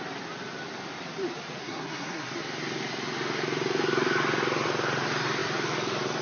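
A steady engine drone, growing louder about three and a half seconds in, with a single short knock near the start.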